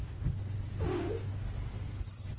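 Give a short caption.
Cats meowing in short calls.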